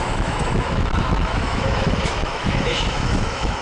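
Loud, steady background rumble with hiss, picked up by the recording microphone.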